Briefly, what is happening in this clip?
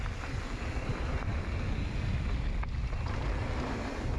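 Steady loud rush of wind buffeting the microphone of a camera carried on a mountain bike moving at speed down a flow trail.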